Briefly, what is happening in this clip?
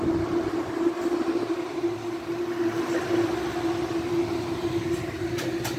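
Electric extractor fan running directly off a 100-watt solar panel, a steady hum with an even rush of air.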